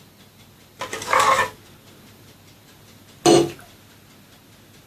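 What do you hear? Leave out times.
Metal ladle clinking and scraping against a steel pot and glass bowls while scooping and pouring a thick milk mixture, in three short bursts.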